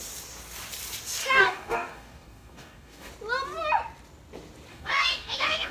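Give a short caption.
Children's high voices calling and shouting in short bursts during play, several times.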